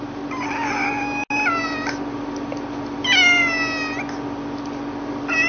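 Domestic cat meowing for food: three drawn-out meows, each sliding down in pitch, the last one short. A steady low hum runs underneath.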